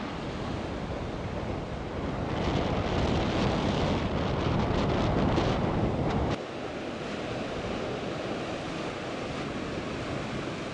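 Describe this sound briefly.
Sea surf breaking and washing over a rocky shore, rising and falling with the waves, with wind rumbling on the microphone.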